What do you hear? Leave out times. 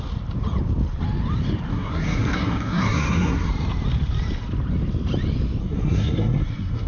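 Wind buffeting the microphone, with the faint whine of a large radio-controlled truck's electric motor rising and falling in pitch as it drives.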